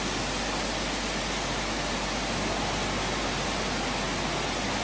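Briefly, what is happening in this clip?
Risense CC-690 tunnel car wash machine running: spinning brushes scrubbing a car under water spray, a loud steady rushing noise.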